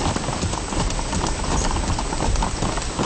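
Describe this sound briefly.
Hooves of a paint horse walking on a sandy dirt track: a steady run of soft, faint clip-clop hoofbeats.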